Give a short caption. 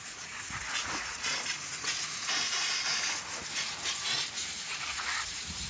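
Garden hose spray nozzle hissing steadily as a jet of water blasts against an elk skull and spatters onto gravel, rinsing off hardened bleach paste, with a few knocks along the way.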